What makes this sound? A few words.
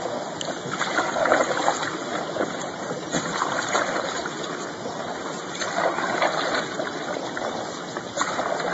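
kayak paddle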